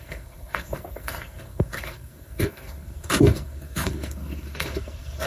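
Footsteps and scattered light clicks of someone walking, with one loud thump about three seconds in.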